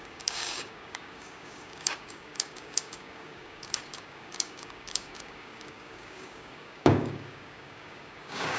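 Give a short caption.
Handling noise from a cordless drill: scattered clicks and light knocks as its chuck is turned by hand.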